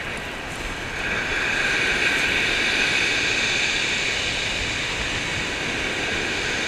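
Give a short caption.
Surf breaking on a steep shingle beach and washing back over the pebbles, with wind.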